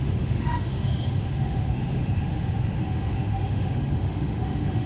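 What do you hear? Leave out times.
Steady low rumble of a diesel railbus pulling away down the line, with two short faint high beeps.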